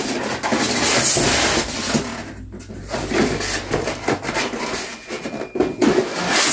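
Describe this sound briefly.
Cardboard packaging being handled: a box flap pulled open and an inner cardboard tray sliding and scraping out of the long outer carton, with rustling in between.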